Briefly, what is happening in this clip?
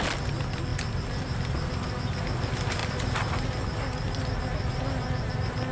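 Bees buzzing steadily around their exposed comb on a branch, over a steady, pulsing high-pitched insect trill. A few sharp clicks or snaps of twigs being handled come through.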